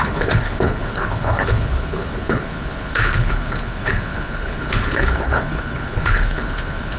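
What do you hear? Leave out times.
Small plastic parts clicking and rattling as a robot tank's tracks and wheels are handled and fitted by hand: irregular light clicks.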